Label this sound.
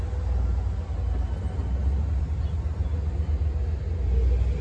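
road traffic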